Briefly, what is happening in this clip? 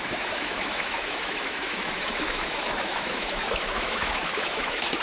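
Shallow stream running over stones, a steady rush of water, with a hiker's footsteps wading through it and knocking on the stones.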